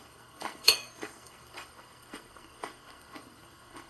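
A metal spoon clinks against a glass bowl of cereal and milk, with one sharp, ringing clink about half a second in. Faint soft crunches of crisp rice cereal being chewed follow, about two a second.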